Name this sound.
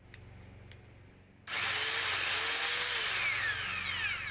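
powered lopper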